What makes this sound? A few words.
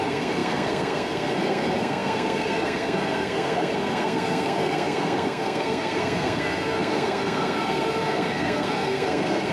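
freight train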